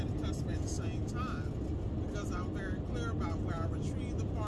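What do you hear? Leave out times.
Steady low road and engine rumble heard from inside a car cruising at highway speed, with a voice talking faintly over it.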